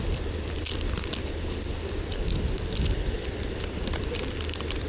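Wind rumbling on the microphone over a steady wash of water, with scattered light clicks and ticks throughout.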